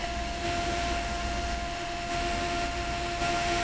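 Bedini pulse motor running steadily, giving an even hum with a couple of held tones over a faint hiss.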